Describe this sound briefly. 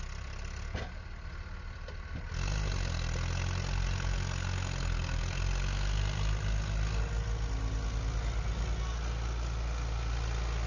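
Mahindra Arjun Ultra 555 tractor's four-cylinder diesel engine working hard as it drags a loaded soil trailer out of soft mud.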